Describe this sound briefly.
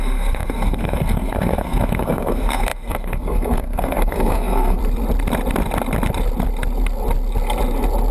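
Mountain bike riding fast down a dirt singletrack: a steady low wind rumble on the low-mounted GoPro's microphone, with the knobby tyres rolling over the trail and many small rattles and knocks as the bike goes over bumps.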